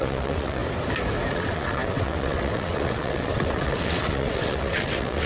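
Hot water poured from a kettle into a stainless steel cup of instant coffee granules, over a steady rushing background, with a single sharp click about a second in.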